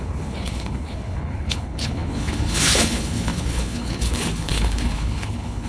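Low rumble and faint rustling from a handheld phone being moved, with a few light clicks and a brief louder rush about halfway through.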